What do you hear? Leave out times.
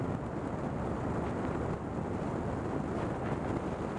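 Steady roar of wind buffeting the microphone of a camera on a motorcycle riding at road speed in stormy weather, with no distinct engine note standing out.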